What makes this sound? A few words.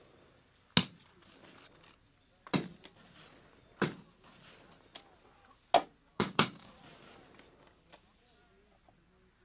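gunfire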